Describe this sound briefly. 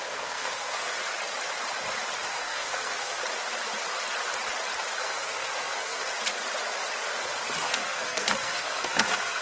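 Shallow river rushing steadily over stones, with a few sharp clinks and scrapes of a shovel working gravel.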